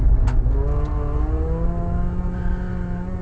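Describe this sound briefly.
Competition car's engine heard from inside the cabin, accelerating hard: the pitch climbs steadily and drops sharply at each of several gear changes.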